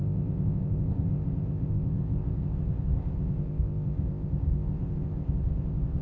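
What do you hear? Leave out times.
Airliner's jet engines heard from inside the passenger cabin while taxiing: a steady low rumble with a constant hum.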